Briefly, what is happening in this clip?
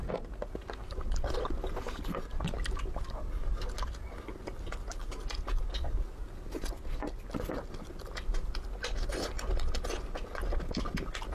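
A person eating: a steady run of irregular bites, chewing and wet mouth noises as soft foods are bitten and chewed.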